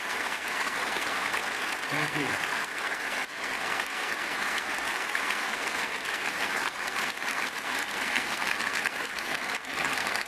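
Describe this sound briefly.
A large congregation applauding in a long, steady ovation.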